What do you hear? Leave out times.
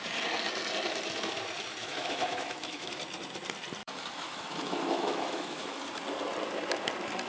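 A 009-scale model locomotive running on the track: the small electric motor's whir with wheel and rail noise, swelling louder and fading several times as the train passes nearer and farther.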